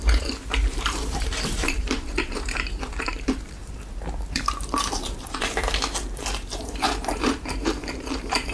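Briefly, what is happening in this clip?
Close-miked eating sounds: Cheetos-crusted fried chicken pulled apart by hand and chewed, with crunching, wet mouth sounds and many irregular crackles and clicks.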